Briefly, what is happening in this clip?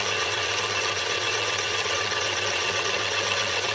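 Small bench metal lathe running and turning a metal crank release lever, with a steady motor hum and cutting hiss.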